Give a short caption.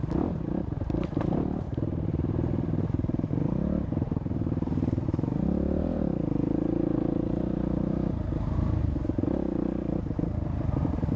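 Enduro dirt bike engine running steadily under way on a rough dirt track, heard close from the bike itself, its pitch shifting up and down with the throttle.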